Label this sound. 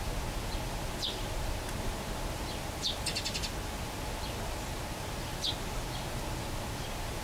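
sparrow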